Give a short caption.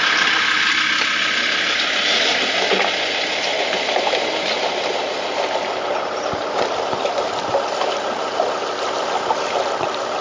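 Water lapping and gurgling against a floating pontoon and the boat's hull, an irregular splashing wash.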